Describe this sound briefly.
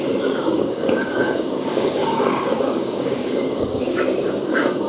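Cow's-foot (mocotó) broth at a rolling boil in a large aluminium pot, bubbling steadily, with a few light knocks of a metal ladle against the pot as foam is skimmed off.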